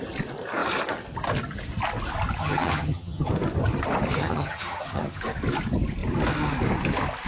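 Wind buffeting the microphone aboard a small fishing boat at sea, an uneven low rumble with scattered short knocks.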